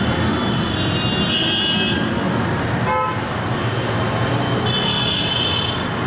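Steady road traffic noise with a vehicle horn tooting briefly about halfway through.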